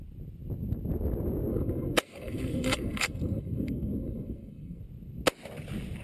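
Two shots from a Winchester Model 71 lever-action rifle in .348 Winchester, a little over three seconds apart. Each shot is followed by two quick clacks as the lever is worked to eject the case and chamber the next round. Wind noise rumbles on the microphone throughout.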